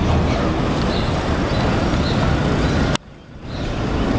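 Street traffic noise: a steady low rumble of vehicle engines. About three seconds in, the sound cuts out abruptly for about half a second, then fades back in.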